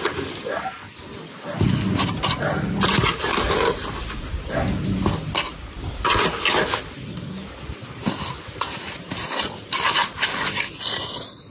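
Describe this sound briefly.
A steel trowel scraping and slapping wet mortar along the floor of a dirt trench.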